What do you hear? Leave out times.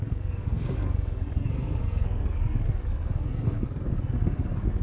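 Motorcycle running at road speed in traffic, its engine drone mixed with heavy wind rumble on the microphone.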